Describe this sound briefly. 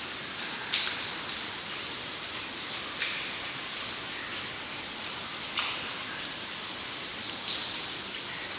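Water dripping in a cave.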